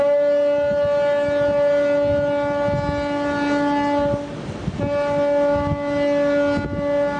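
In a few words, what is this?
ship horn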